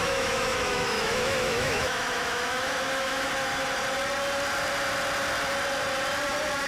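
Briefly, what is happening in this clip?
Hermit micro quadcopter's motors and propellers whining close up, heard from its onboard camera, the pitch wavering with the throttle.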